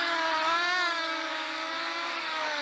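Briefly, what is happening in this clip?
Walkera Runner 250 quadcopter's four brushless motors and propellers whining, the pitch rising and falling with throttle, over a steady hiss of rushing air, heard from the drone's onboard camera.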